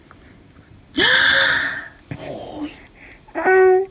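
Five-month-old baby vocalizing: a breathy, rising squeal about a second in, then a short, steady cooing note near the end.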